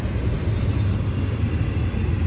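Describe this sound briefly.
Intermodal freight cars rolling past at close range: a steady, loud rumble of steel wheels on rail.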